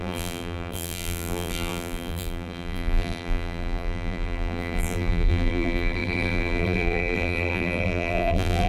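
Hong Kong double-decker tram running on its rails, heard from on board: a steady low rumble with a few sharp knocks, and from about halfway through a whine that rises slowly in pitch as the tram picks up speed.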